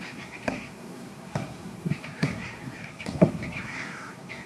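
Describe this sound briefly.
Jumps on an in-ground trampoline: a few thumps.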